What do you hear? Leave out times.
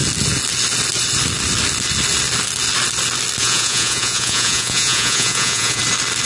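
Stick-welding arc burning steadily as the electrode is run along a joint on a loader: a continuous, even crackle, with a faint steady low hum underneath.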